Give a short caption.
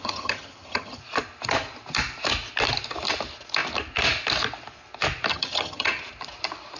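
Plywood spur gears clacking as their wooden teeth mesh and turn.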